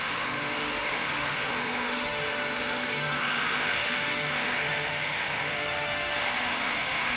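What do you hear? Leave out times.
Double-sided plate edge chamfering machine cutting a bevel along a steel plate's edge: a steady electric-motor hum under a continuous hiss of the cutter working the metal.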